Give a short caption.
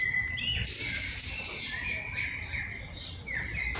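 Small birds chirping and singing in the background, short chirps and sliding whistles.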